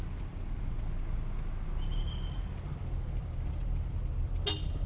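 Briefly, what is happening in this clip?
Engine and road noise of a 1984 Daihatsu Hijet 1000 heard from inside its cab while driving.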